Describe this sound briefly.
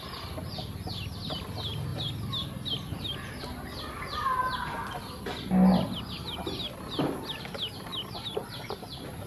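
A group of eight yellow ducklings peeping without pause.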